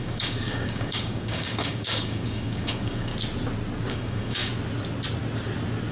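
About eight sharp, separate clicks and light crackles, spaced irregularly, as seafood-boil food is handled close to the microphone. A faint steady low hum runs under them.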